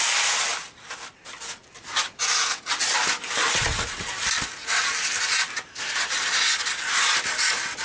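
Foam wing cores rubbing and scraping against each other and against their foam beds as they are lifted and slid apart. The rubbing comes in a series of strokes with short pauses, the longest and loudest near the end, with a dull low bump about three and a half seconds in.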